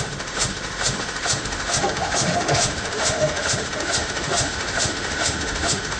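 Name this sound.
diesel locomotive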